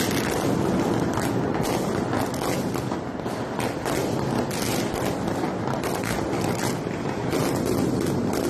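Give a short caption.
Fireworks going off in a continuous barrage of rapid bangs and crackles.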